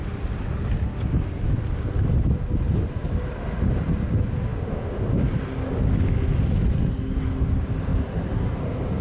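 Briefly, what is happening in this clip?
Wind buffeting the microphone over breaking surf, a gusty low rumble throughout.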